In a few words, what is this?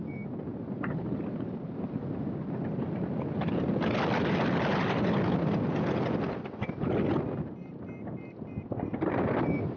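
wind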